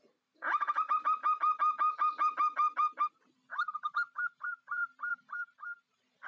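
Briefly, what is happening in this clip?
Female zebra dove (perkutut) calling to a male.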